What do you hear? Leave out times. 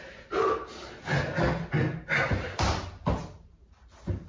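Hard breathing and sharp exhales mixed with thuds of hands and feet hitting a tiled floor during burpees: a few loud hits.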